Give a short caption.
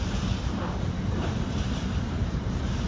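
Long container freight train rolling past at speed.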